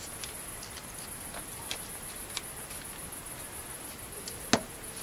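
Crickets chirping steadily in a high, even trill, with a few faint clicks and one louder knock near the end.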